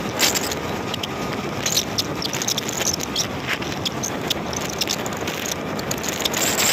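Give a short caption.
Steady road and tyre noise of vehicles driving on a highway, with many short scrapes and clicks through it.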